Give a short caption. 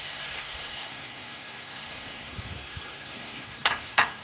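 Sauce sizzling loudly as it is poured into a hot wok of fried chicken and shallots, the sizzle slowly dying down as it simmers and is stirred. There are a few sharp knocks of the stirring utensils against the wok.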